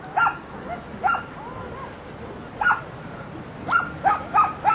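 A small dog yapping: a string of short, sharp barks at uneven intervals, with a quick run of four near the end.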